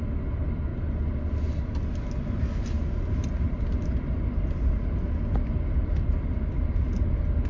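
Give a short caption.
Vehicle engine running at idle or low speed, a steady low rumble.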